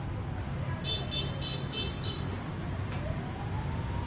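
Steady low rumble of background traffic, with a quick run of about six short, high-pitched chirps about a second in.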